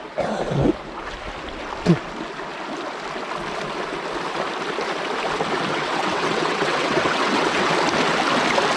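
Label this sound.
water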